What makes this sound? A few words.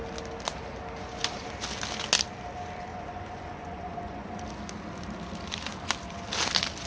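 dry leaves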